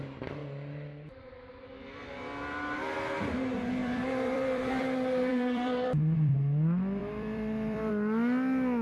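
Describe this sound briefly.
Rally car engines revving hard and accelerating, the pitch climbing and dropping again and again with gear changes. The sound changes abruptly a couple of times as the footage cuts from one car to another.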